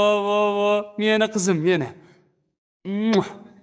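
Children's voices calling out drawn-out greetings: one long held call, then shorter calls that fall in pitch.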